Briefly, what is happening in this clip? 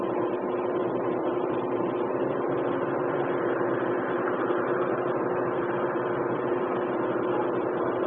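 Steady hum with a few held tones over an even hiss, the hiss swelling and easing slowly a couple of times.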